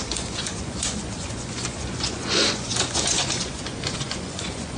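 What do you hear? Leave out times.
Hard plastic RC car parts clicking and knocking as they are picked up and handled.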